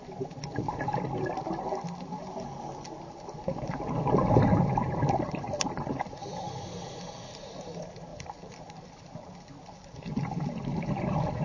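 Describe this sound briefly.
Scuba diver breathing through a regulator underwater.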